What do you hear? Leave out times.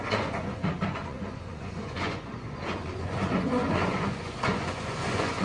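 Lonking hydraulic excavator's diesel engine running under load as its bucket digs and shifts loose rock, with several sharp knocks of rock and steel.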